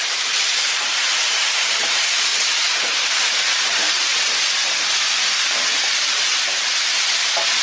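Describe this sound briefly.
Beyer-Garratt steam locomotive 6029 moving off slowly, with a loud steady hiss of steam blowing from its open cylinder drain cocks.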